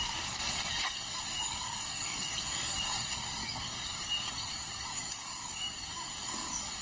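Outdoor bush ambience: a steady noisy background with faint, short high chirps about once a second and a single sharp click about a second in.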